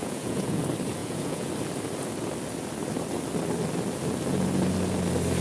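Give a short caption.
Steady heavy rain, an even hiss.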